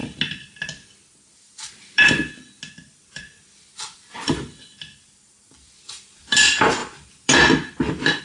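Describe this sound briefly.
Clinks and knocks of ceramic and kitchenware on a countertop while filter coffee is made, some with a short ringing tone.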